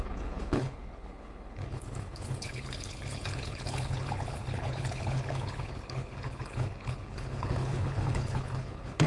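Honey, ginger and lime drink pouring in a steady stream from a copper shaker into a hammered copper mug for about seven seconds. Near the end comes a single sharp knock, the loudest sound.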